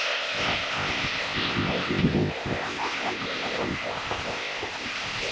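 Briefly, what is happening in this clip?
Steam locomotive blowing off steam.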